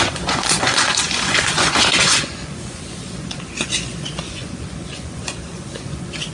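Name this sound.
plastic sleeve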